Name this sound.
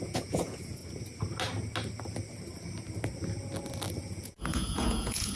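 watch strap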